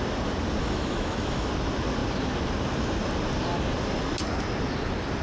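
Steady rushing noise of water pouring through a dam spillway, with one sharp click about four and a half seconds in.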